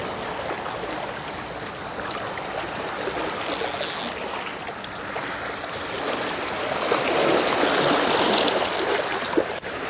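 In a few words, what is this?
waves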